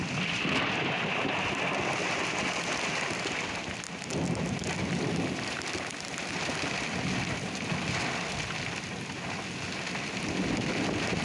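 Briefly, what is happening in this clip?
Heavy thunderstorm rain pouring and pelting the car while strong wind gusts buffet it, the low rumble swelling in surges several times.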